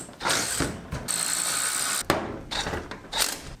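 Cordless drill/driver running in four short bursts, the longest about a second, backing out the bolts that hold a car bucket seat's steel track.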